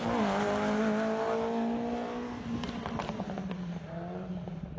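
Classic sports car's engine at full throttle on a hill-climb run, with a quick dip and recovery in pitch just after the start as it changes gear. It then pulls steadily and fades as it drives away, with a few sharp crackles midway.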